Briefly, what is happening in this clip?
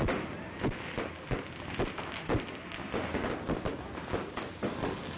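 Fireworks going off in a dense, loud barrage.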